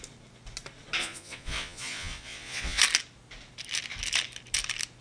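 Small plastic six-sided dice clicking against each other and being set down on a wooden tabletop, a scattered run of light clicks and rattles as they are picked out and counted.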